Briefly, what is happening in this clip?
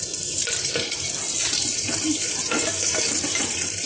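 Small shallots and curry leaves sizzling in hot oil in a clay pot, with sharp clinks and scrapes from the steel plate they are pushed off.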